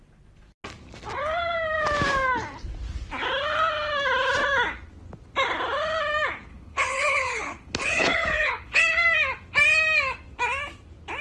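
French bulldog puppy howling: a string of about nine rising-and-falling howls, the first two long and drawn out, the later ones shorter and quicker.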